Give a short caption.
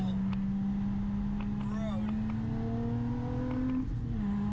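The Lotus Exige 380's supercharged V6 engine is being driven hard on a track. It climbs in pitch under acceleration and drops sharply at each gear change, several times over.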